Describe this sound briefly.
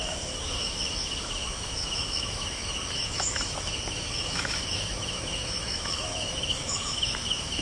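Insects trilling in a steady chorus: a continuous pulsing buzz and a higher chirp repeating in quick runs. Now and then a faint short tick or crack.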